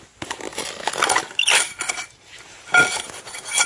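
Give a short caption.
Metal clinks, knocks and scraping as a pool safety cover's springs are worked off their deck anchors with a metal cover pole.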